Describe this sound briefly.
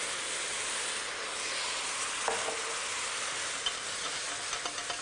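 Red wine poured into a very hot stainless steel pot of roasted veal bones and vegetables, sizzling loudly and steadily as it deglazes the pan and boils off in steam.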